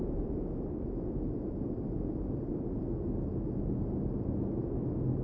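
Low, dark rumbling drone from a soundtrack, with a few held bass notes under it.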